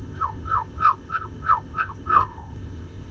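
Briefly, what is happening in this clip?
A small dog whining in two bouts: each opens with a long high whine.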